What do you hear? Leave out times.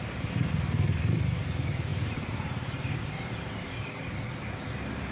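Loud, continuous engine and road noise of a Phuket tuk tuk taxi heard from its open rear cabin while driving.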